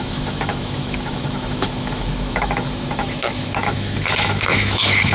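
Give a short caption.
Steady low hum of a submersible aquarium pump, heard from underwater.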